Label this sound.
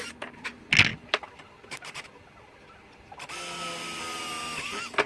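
cordless drill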